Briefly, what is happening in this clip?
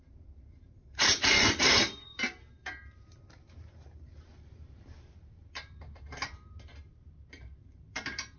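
Nuts being tightened on a steel wheelbarrow frame with a ratchet spanner, clicking rapidly in bursts.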